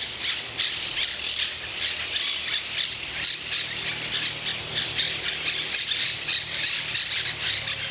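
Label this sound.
birds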